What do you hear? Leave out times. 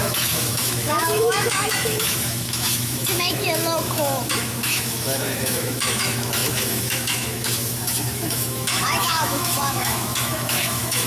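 Fried rice sizzling on a steel teppanyaki griddle while a metal spatula and scraper chop and turn it, the blades clicking and scraping against the griddle many times.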